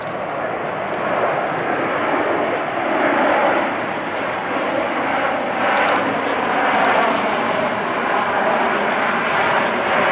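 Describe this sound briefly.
Formation of Canadair CT-114 Tutor jets, each with a single turbojet, passing overhead.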